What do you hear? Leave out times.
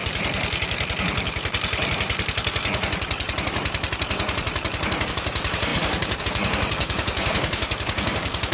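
Engine of a water-well boring rig running steadily, turning the belt pulleys and cable winch, its firing heard as a rapid, even run of knocks.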